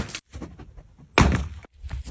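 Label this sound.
knocks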